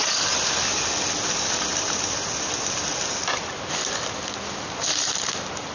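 Fishing line hissing off the reel's spool during a long cast, starting suddenly and fading over about three and a half seconds before stopping with a sharp click. A few short crackling clicks follow near the end.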